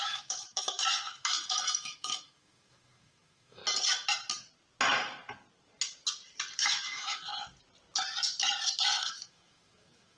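Metal spoon scraping and clinking inside an open tin can of tuna in several bursts, with one sharp knock about halfway through.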